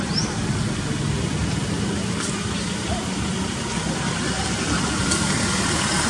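Steady low outdoor background rumble, with a short high rising chirp about half a second in. The sound cuts off suddenly near the end.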